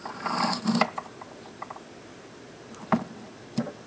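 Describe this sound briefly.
Handling noise: scattered sharp clicks and taps.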